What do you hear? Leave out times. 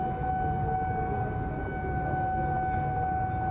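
Railway level-crossing warning alarm sounding one steady, unbroken high tone, with the engines of motorbikes and cars idling underneath as they wait at the closed crossing.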